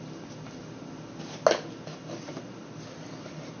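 Hands squeezing and kneading a soft mashed-potato and flour dough on a metal baking sheet, making quiet squishing noise, with one sharp tap about one and a half seconds in.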